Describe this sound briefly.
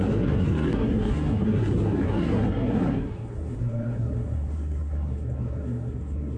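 Piston-engined propeller aircraft passing overhead, a rough, noisy engine sound.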